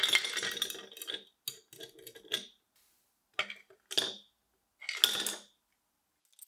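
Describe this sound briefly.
Ice cubes poured from a plastic container into a glass mason-jar mug.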